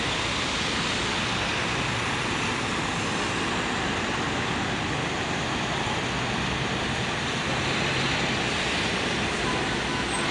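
Steady road traffic noise, with the low hum of idling engines under an even hiss.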